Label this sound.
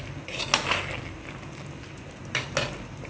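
spoon stirring pot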